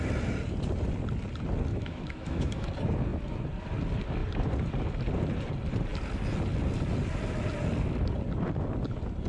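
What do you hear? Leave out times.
Wind buffeting the microphone: a constant, low, rushing rumble.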